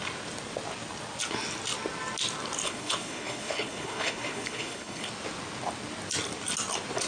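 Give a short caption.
Close-up eating sounds: a person chewing and crunching rice and raw cabbage leaf with wet mouth clicks, with fingers mixing rice on a steel plate.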